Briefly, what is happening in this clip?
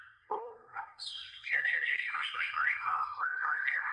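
White-rumped shama singing loudly.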